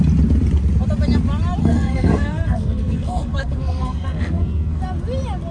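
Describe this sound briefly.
Steady low road and engine rumble inside a moving car's cabin, with a voice heard over it at intervals.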